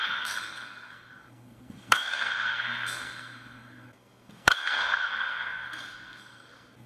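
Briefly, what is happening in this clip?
Metal baseball bat hitting pitched baseballs during batting practice.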